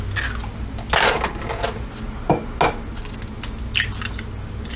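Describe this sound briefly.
Eggs tapped and cracked against small glass mason jars and the jars handled on the counter: irregular sharp clicks and glassy clinks, some in quick pairs.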